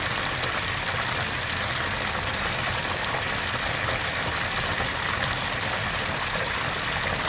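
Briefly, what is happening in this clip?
Bathtub faucet running, a steady stream of water with an even rushing hiss that holds unchanged throughout.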